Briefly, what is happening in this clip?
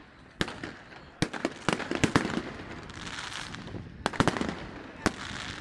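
Aerial fireworks bursting: single sharp bangs and quick clusters of reports, with the crackle of the bursting shells between them.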